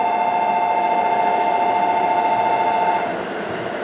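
Train horn sounding a steady two-tone blast that cuts off about three seconds in, over the continuous rumble of the train running on the rails.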